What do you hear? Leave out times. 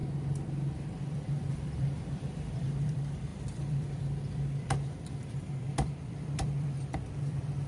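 Cleaver chopping roasted duck on a thick round wooden chopping block.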